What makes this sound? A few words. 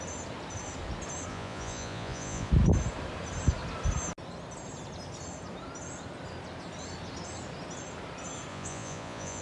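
outdoor ambience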